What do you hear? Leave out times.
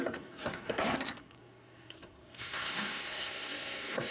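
A few knocks and clatters of a pan against dishes in a metal kitchen sink.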